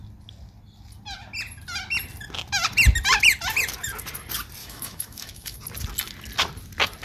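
A husky chomping on a plush squeaky toy with a rubber chicken head, setting off a quick run of short high squeaks that is loudest around two and a half to three and a half seconds in, with a few scattered squeaks near the end.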